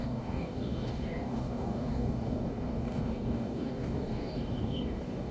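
Small birds chirping and whistling at intervals over a steady low hum.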